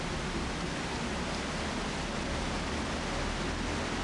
cologne, bruesseler platz, in front of church - wind in trees, night
autumn night, wind in the trees at brüsseler platz, köln
4 November 2010, 23:40